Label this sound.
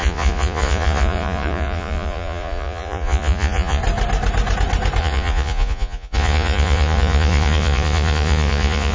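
engine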